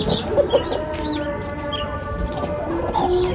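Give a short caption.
Aseel chickens clucking and calling, over a steady run of quick, high chirps.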